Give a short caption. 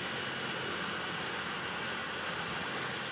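Kazan Ansat helicopter's twin PW207K turboshaft engines running on the ground with the main rotor turning: a steady high turbine whine over the rotor and engine noise.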